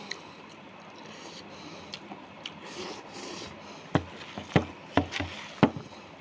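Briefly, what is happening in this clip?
Close-up hand-eating sounds: chewing.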